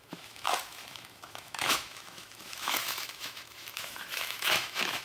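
Gift wrapping crinkling and rustling as a present is unwrapped by hand. The sound comes in several short bursts, and the loudest is near the end.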